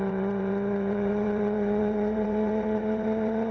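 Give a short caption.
Single-turbo BMW 335i inline-six with a VRSF exhaust pulling under load, its note rising slowly.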